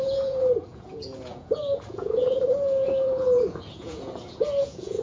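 Ringneck (Barbary) dove cooing: three long coos about every three seconds. Each coo is a short note, then a drawn-out steady coo that drops at the end.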